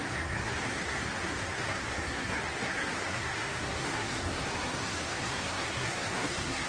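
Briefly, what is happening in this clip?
Heavy hailstorm: hailstones and rain pelting the ground in a loud, steady, unbroken hiss.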